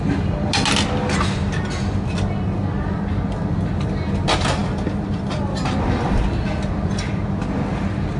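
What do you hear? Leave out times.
Clicks and knocks of metal and plastic parts of a laser printer being handled and taken apart.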